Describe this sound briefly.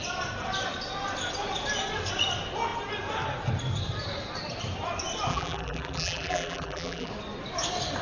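Live game sound of a basketball being dribbled on a hardwood court in a large arena hall, with indistinct voices of crowd and players throughout.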